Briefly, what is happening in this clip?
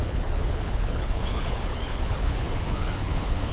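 Small birds singing along a wooded creek: short, scattered chirps and brief high whistled notes, over a steady low rumble.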